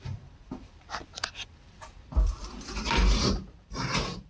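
Light handling noises: a few small clicks and knocks, then rubbing with dull bumps about two and a half seconds in and again near four seconds, cut off suddenly near the end.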